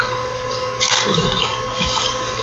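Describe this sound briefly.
Close-up chewing of a chicken taco: wet mouth smacks and clicks at irregular moments, over a faint steady hum.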